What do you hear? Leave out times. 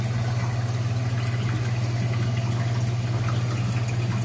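Aquarium water trickling and dripping faintly over a steady low hum.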